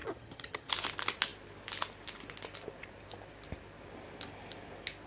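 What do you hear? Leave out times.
A Pokémon trading-card booster pack's foil wrapper crinkling and crackling as it is torn open by hand, faint.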